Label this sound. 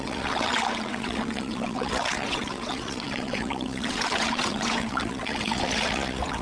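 kayak paddle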